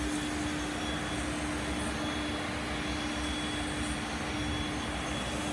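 A machine running steadily: an even rushing noise with a constant hum and a faint high whine.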